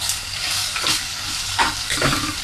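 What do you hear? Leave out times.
Sliced onions frying in hot oil in a clay pot.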